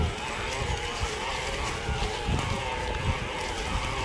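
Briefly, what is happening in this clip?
Mountain bike climbing a dirt forest trail: a steady whine that drifts slightly up and down in pitch, over tyre rumble and wind buffeting on the microphone, with irregular knocks from bumps.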